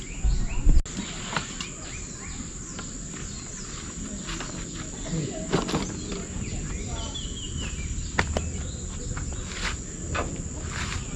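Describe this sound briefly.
Insects chirring in a steady high-pitched drone.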